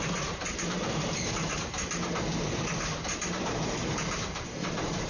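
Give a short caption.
A train crossing the railway bridge directly overhead, heard from underneath.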